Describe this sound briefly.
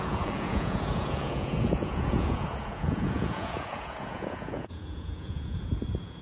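Road and wind noise of a moving car heard from inside the cabin.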